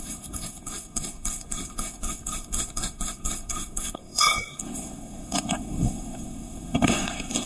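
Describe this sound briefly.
Small clicks, taps and scrapes of watchmaker's hand tools on a chronograph watch movement: hand levers lifting off the hands, and putty pressed on the dial and plates to pick up glass fragments.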